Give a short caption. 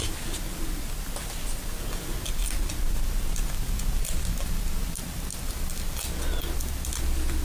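Foam adhesive pads being peeled from their backing sheet and pressed onto a card tag.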